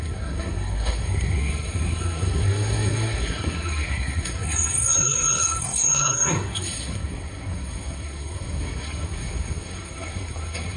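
Road traffic rumbling, with a passing vehicle whose whine rises and then falls in pitch over several seconds. A brief high-pitched squeal comes about four and a half seconds in, and a single knock follows shortly after.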